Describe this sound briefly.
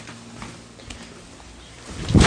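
Handling noise from a phone being moved about and rubbed against bedding.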